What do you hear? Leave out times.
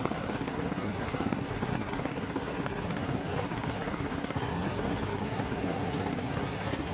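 A boat's diesel engine running steadily, a fast even chugging under a continuous rush of noise.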